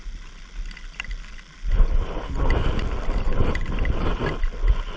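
Wind buffeting the microphone in gusts, starting about two seconds in as a loud, uneven rumbling rush.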